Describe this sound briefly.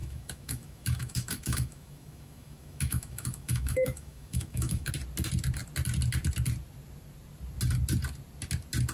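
Keychron K3 low-profile mechanical keyboard with black switches being typed on quickly.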